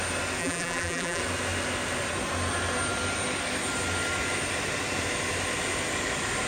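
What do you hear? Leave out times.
Maho MH 600 tool-room milling machine running its vertical axis at feed rate: a steady machine drone with a low hum and a thin high whine.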